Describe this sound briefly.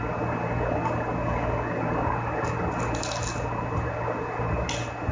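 Close-up eating sounds: short wet smacks and crackles from chewing and from fingers picking at food, scattered irregularly.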